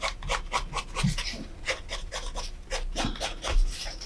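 Pencil drawing on a cardboard toilet paper tube: a faint, quick run of short scratching strokes as the line is drawn.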